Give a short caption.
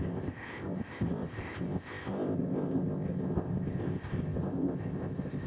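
Motorcycle riding at speed: wind buffeting the microphone over the steady drone of the motorcycle's engine.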